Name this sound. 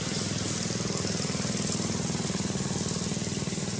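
engine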